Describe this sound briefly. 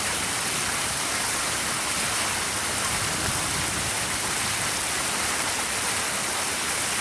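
Steady rushing hiss with uneven low rumbling gusts, typical of wind buffeting the microphone.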